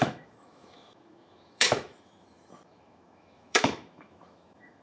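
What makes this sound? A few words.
crossbow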